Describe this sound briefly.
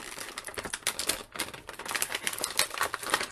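Thin clear plastic blister packaging crinkling and crackling as it is bent and pulled away from an action figure, thick with sharp clicks.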